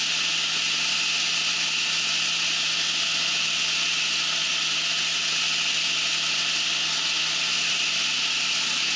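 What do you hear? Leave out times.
Ultralight trike's engine running steadily in flight, a constant hum under heavy wind rush on the microphone.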